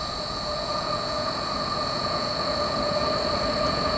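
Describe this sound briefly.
Distant freight train rolling across a steel trestle.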